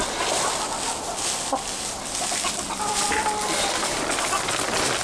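Hens clucking softly, with one sharp click about one and a half seconds in.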